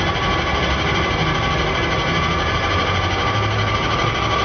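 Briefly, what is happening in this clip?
Steady, dense engine-like drone with a low hum and a few held higher tones that do not change, part of the sound score of a contemporary dance piece.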